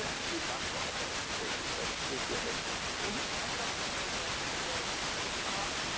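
Weak wideband FM broadcast signal (Radio Sonder Grense on 102.3 MHz) received by aircraft scatter: steady FM receiver hiss with a faint voice breaking through the noise in the first half, then mostly hiss. The reflected signal is too weak to quiet the FM noise.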